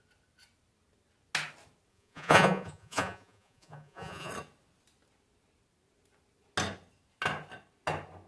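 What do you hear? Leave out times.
Hammer blows on an alternator being dismantled, in about five bursts of quick taps with short pauses between.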